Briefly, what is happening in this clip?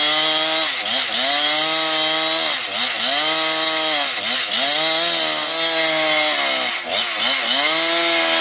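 Husqvarna chainsaw cutting through a large log under load.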